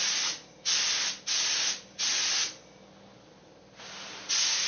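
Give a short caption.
HVLP spray gun spraying nitrocellulose lacquer.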